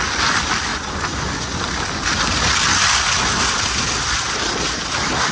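Wind buffeting the microphone in a low, rumbling rush, louder for a moment about halfway through.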